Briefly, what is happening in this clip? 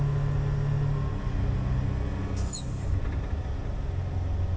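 Heavy 8x8 wrecker truck's diesel engine running as the truck drives.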